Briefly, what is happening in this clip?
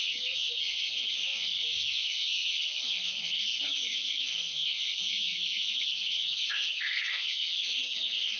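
A large flock of young chicks peeping all at once: a dense, steady, high-pitched chorus of overlapping chirps.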